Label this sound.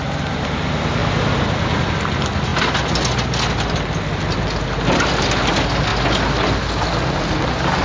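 truck engine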